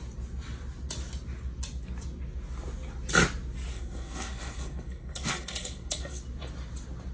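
A small dog gives one short bark about halfway through, during a play tussle over a blanket. Soft scuffling and rustling of the towel comes and goes around it.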